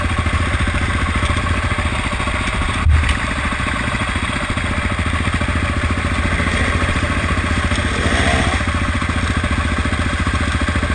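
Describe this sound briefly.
Dirt bike engines running at low revs over rough trail, the revs rising and falling in several brief throttle blips.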